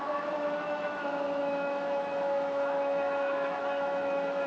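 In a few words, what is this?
call to prayer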